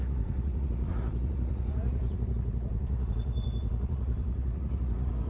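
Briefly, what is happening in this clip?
Yamaha Ténéré 700's parallel-twin engine running steadily at low revs, with no revving up or down.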